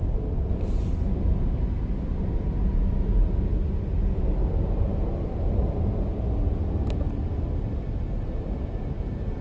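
A low, rumbling ambient drone, with a single sharp click about seven seconds in and a thin, high steady tone that comes in near the end.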